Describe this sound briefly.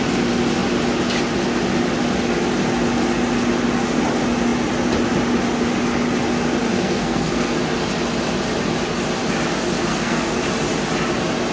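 Tritech airless paint sprayer running steadily, a constant hum under the hiss of the spray gun atomizing coating.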